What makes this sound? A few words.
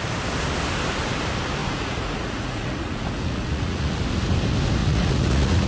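water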